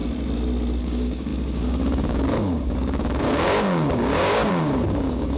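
Kawasaki ZX-6R 636 inline-four engine idling, revved twice in quick succession about two and a half to four and a half seconds in, then settling back to idle. It misfires, running on only two cylinders and sounding like a Ninja 250 twin, because the spark plug leads are connected in the wrong order.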